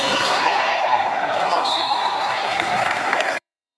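Live basketball game sound in a gym: crowd voices and shouts ring through the hall, with a ball bouncing on the hardwood floor and a brief high squeak near the middle. The sound cuts off to dead silence about three and a half seconds in.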